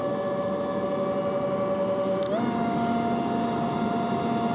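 Cordless battery-powered leaf blower running with a steady whine on its quiet, low setting. About two and a half seconds in, the pitch steps up a little as the motor speeds up.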